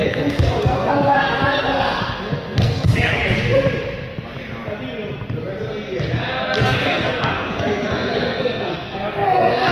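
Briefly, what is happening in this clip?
Several voices talking and calling out, echoing in a large sports hall, with a few sharp thuds on the hall floor.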